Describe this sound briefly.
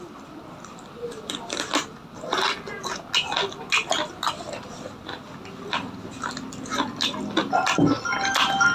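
Close-miked eating of spiced chicken feet: wet chewing, biting and crunching in short irregular clicks and crackles.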